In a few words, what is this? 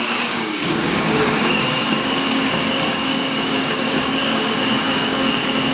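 blender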